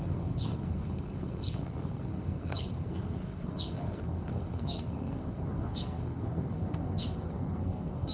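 A bird calling a short, high note over and over, about once a second at an even pace, over a steady low background rumble.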